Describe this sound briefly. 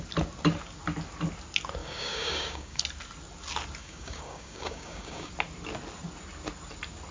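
A person biting and chewing a fried pyaji (purple-cabbage fritter): scattered soft crunches and mouth clicks.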